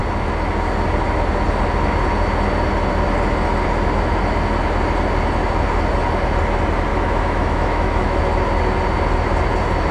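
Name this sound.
diesel locomotive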